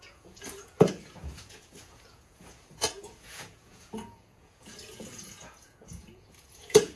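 A series of sharp knocks among softer handling noises. The loudest knocks come about a second in and near the end, with smaller ones in between.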